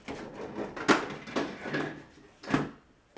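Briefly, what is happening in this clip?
Plastic Lego bricks being pried apart and set down on a table: irregular clicks and clacks, with short bursts of clattering as handfuls of loose pieces are moved.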